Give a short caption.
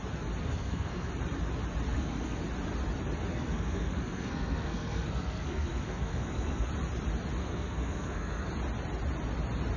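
Swat River in flash flood: a muddy torrent rushing past the bank, a loud, steady rushing noise with a deep rumble underneath.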